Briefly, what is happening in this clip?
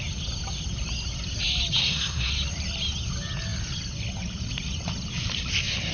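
Outdoor insect chorus, a steady high trilling like crickets.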